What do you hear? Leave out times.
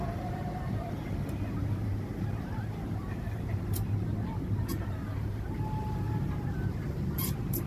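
Motor yacht under way, its engines giving a steady low hum, with indistinct voices in the background and a few sharp clicks.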